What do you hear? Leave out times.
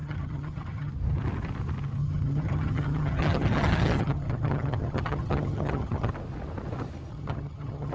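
Wind buffeting the microphone over the steady drone of three Yamaha 425 hp V8 outboards running at speed, around 50 knots, with hull and water rush beneath.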